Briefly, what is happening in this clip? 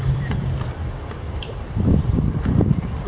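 Rifle volleys fired in salute by an honour guard, each sharp crack preceded by shouted drill commands.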